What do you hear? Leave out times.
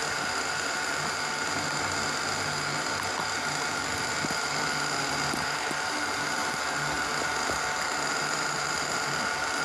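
Kyosho Inferno Neo ST 3.0 nitro RC truggy's small two-stroke glow engine idling with a steady high buzz.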